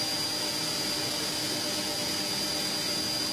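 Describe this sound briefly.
Steady noise of running factory machinery, with a constant high-pitched whine over a low hum and no pauses.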